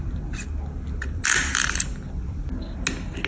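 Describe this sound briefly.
Scattered small metallic clicks and taps of tools and parts on a baitcasting fishing reel's gear works.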